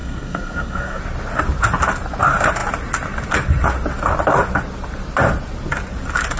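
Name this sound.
plastic wrapper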